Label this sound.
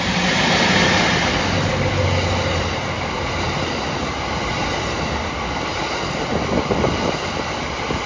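passenger train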